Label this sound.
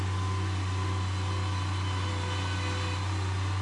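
skid steer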